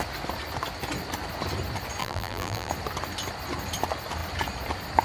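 Horse's hooves clip-clopping on a road, with a steady low rumble of a horse-drawn carriage rolling along; the hoofbeats come as irregular knocks several times a second.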